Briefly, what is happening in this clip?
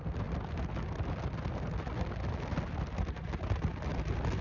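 Rushing wind and water noise aboard a bass boat running at high speed, with air buffeting the microphone and the outboard motor's low rumble underneath.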